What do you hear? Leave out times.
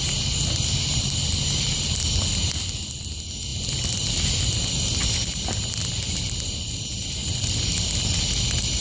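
Football jersey burning in a fire.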